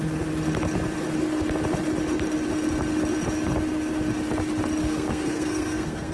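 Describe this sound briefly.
25 hp Johnson outboard motor running a 14 ft jon boat under way.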